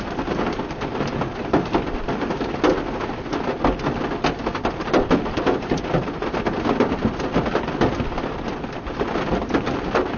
neoscenes: rain on car roof
CO, USA, September 2011